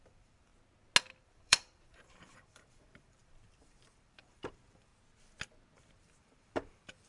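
Ratchet and 14 mm socket working a power steering pump mounting bolt loose: two sharp metallic clicks about a second in, then scattered lighter clicks and knocks of the tool.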